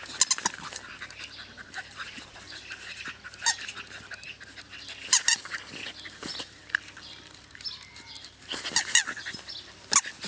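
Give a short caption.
A dog mouthing and biting a rubber ball toy, giving many short, high squeaks at irregular intervals.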